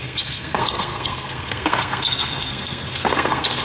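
Tennis rally on a hard court: sharp racket strikes and ball bounces every second or so, with brief high squeaks of shoes on the court, over a low steady hum.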